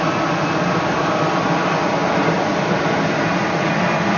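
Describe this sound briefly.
Steady low rumble of an airplane passing overhead, slowly growing louder.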